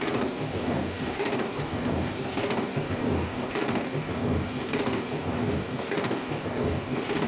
This is the sound of an old printing press at Williams Press Ltd., Berkshire. It is an old type of Litho press with large clunky metal parts, and dates from somewhere between early - mid twentieth century.